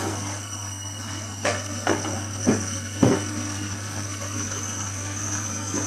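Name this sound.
water tap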